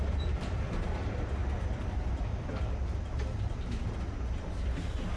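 Cabin noise aboard a Mercedes-Benz Türk O345G articulated city bus under way: a steady low rumble from its diesel engine and running gear.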